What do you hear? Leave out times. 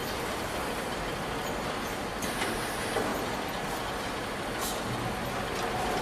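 Steady din of a CRT picture-tube production line: conveyor and machinery running.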